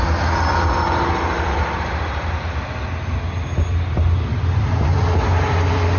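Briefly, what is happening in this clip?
A JR Hokkaido KiHa 54 diesel railcar pulling away from the platform, its engine running with a deep steady drone over wheel and rail noise.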